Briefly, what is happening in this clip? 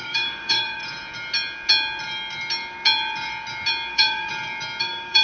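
AŽD 71 level-crossing warning bells ringing continuously, several electric bells striking rapidly and overlapping, a sign that the crossing is closed for an approaching train.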